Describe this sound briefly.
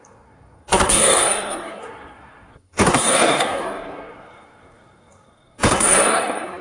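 Colt M16 rifle firing 5.56 mm 62-grain steel-core penetrator rounds in fully automatic.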